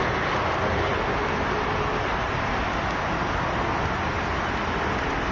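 Steady low outdoor rumble of a train moving away and distant traffic.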